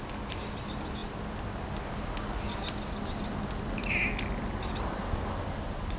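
A cat gives one short meow about four seconds in, over a steady outdoor background hiss, with a few faint bird chirps before it.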